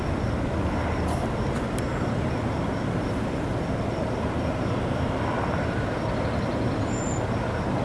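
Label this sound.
diesel locomotive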